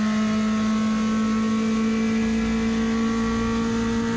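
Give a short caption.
Peugeot 405 STi race car's four-cylinder engine at high revs, heard from inside the cabin.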